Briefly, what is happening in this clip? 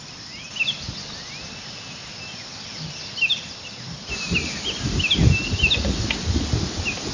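Outdoor ambience with short bird chirps repeating through most of it, a few sharp clicks and knocks.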